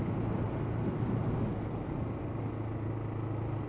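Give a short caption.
Motorcycle engine pulling away and running at steady revs, with wind and road noise on the helmet-camera microphone.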